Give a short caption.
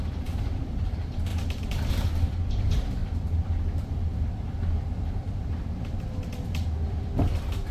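Cabin noise of an Edison Motors Smart 093 electric bus on the move: a steady low road rumble with rattles and creaks from the body and fittings.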